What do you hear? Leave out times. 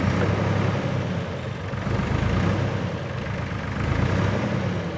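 Forklift engine running under load, its note rising and falling several times as it lifts and moves bulka bags of wheat.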